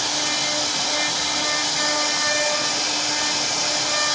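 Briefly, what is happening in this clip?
CNC router spindle carving a relief pattern into wood: a steady motor whine and hum under the hiss of the bit cutting.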